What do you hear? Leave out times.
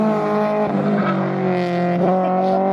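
Honda VTEC engine revved hard in the gears, its note climbing and dropping back several times as it is pulled up into the VTEC range and shifted.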